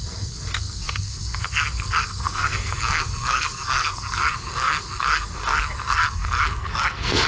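A 1950s Luxor spinning reel being cranked to retrieve line, its old gears giving a steady run of short grinding clicks, two to three bursts a second.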